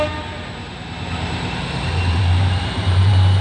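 Diesel passenger train pulling away from a stop: a brief horn toot just after the start, then the diesel engine's steady low drone growing louder as it gathers speed.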